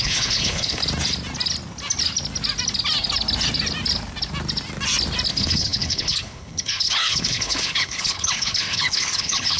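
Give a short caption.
A flock of zebra finches, most of them white, chirping continuously in a dense chatter of short, high calls.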